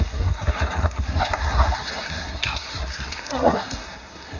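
Water sloshing and splashing as people move about chest-deep in shallow backwater, with a low rumble that is loudest in the first two seconds.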